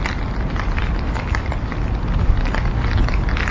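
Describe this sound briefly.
Rainy city street ambience: a steady low rumble under many small, scattered crackling ticks.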